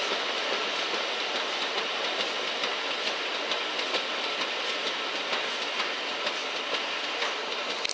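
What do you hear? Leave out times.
Steam-hauled train running steadily, wheels clicking over rail joints in an even rhythm.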